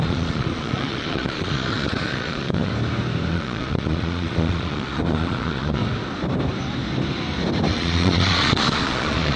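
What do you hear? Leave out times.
City street traffic running steadily.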